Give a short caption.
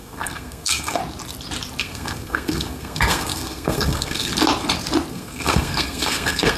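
Close-up wet chewing and mouth sounds of someone eating spicy mixed noodles and braised pork trotter, with frequent sharp clicks of metal tongs on the bowl.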